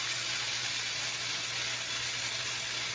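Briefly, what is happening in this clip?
High-speed push-pull cap assembly machine running.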